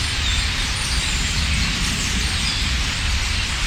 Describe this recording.
a huge amount of birds gathering in the trees in autuum, soundmap d: social ambiences/ listen to the people in & outdoor topographic field recordings